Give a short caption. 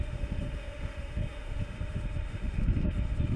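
DJI Phantom 3 Professional quadcopter's propellers running with a steady whine.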